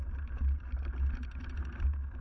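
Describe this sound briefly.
Mountain bike ridden over a dirt forest trail, heard from a handlebar-mounted camera: a heavy, steady rumble of wind and vibration on the microphone with tyre noise, and sharp rattles and knocks as the bike goes over bumps.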